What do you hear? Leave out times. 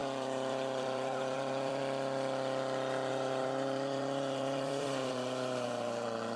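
Portable fire pump's engine running at high revs while pumping water.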